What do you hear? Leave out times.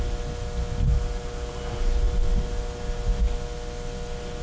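A steady electrical hum.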